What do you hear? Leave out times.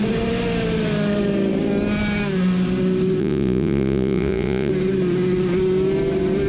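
Racing mini bike's engine heard onboard at race pace, revving up through the gears with a sudden drop in pitch at each shift.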